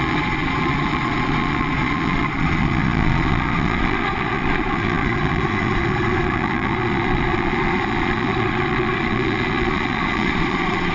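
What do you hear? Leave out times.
Race car at speed, heard from a camera mounted at the rear suspension: steady engine, tyre and wind noise.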